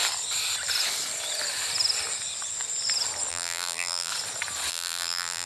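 Insects calling: a steady high buzz with short pulsed chirps repeating every second or so. Under them, light rustling and crackling of rice plants as someone moves through them.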